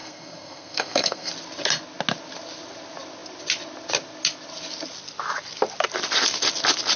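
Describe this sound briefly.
Plastic oil bottle and jug handled by gloved hands: a series of sharp plastic clicks and knocks.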